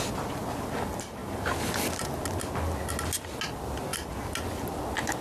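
Hand caulking gun clicking irregularly as its trigger is squeezed to lay a bead of silicone sealant around an engine timing cover, over a low steady hum.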